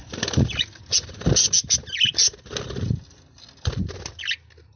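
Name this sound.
bird wings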